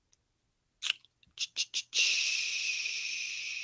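A few faint mouth clicks, then a long breathy hiss close to the microphone that fades slowly: a person breathing out.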